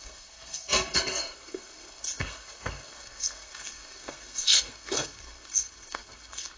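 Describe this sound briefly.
A metal spoon clinking and scraping against an aluminium pot while rice filling is scooped, with a few sharp clinks.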